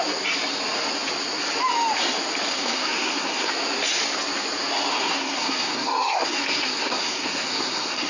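Baby macaque calling: three short cries, each rising then falling in pitch, a couple of seconds apart. A steady high insect buzz runs underneath.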